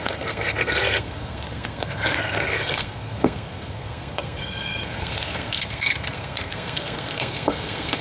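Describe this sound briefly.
Metal knife and fork clinking and scraping on an enamel plate while a steak is cut, in sharp, irregular clicks.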